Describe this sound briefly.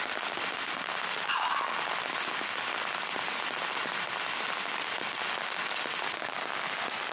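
Steady rain falling, a dense patter of drops hitting surfaces.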